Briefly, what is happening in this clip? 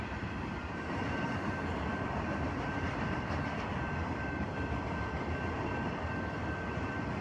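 Intermodal freight train of truck trailers on flatcars rolling past at close range: a steady rumble and rattle of wheels on rail.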